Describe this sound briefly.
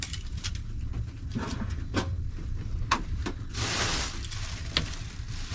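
Rustling and scuffing of people moving about on an earthen floor, cloth or felt being handled, with scattered light clicks and knocks over a low steady rumble.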